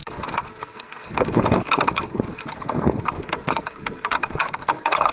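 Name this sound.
water spray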